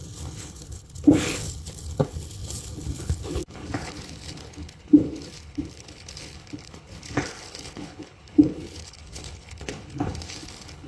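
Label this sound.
sizzling flatbread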